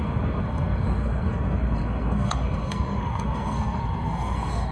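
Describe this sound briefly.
Outdoor walking ambience on a dirt trail: a steady low rumble and hiss.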